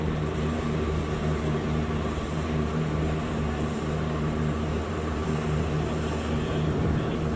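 A steady, low engine-like drone holding one pitch throughout.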